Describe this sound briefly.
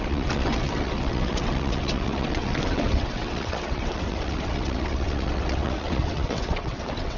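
Rain and hail drumming on a semi truck's cab roof and windshield, heard from inside the cab.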